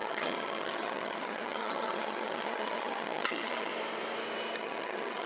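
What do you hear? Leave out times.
Doosan (Daewoo) Puma 250LMB CNC lathe running: a steady mechanical hum and whine made of several fixed tones. A few sharp clicks sound over it.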